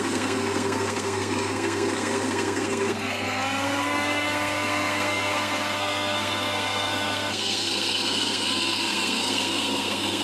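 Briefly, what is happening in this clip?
Wood lathe running with a steady hum while a hand-held turning tool cuts into the spinning honghuali wood, a scraping, shaving sound that changes abruptly several times.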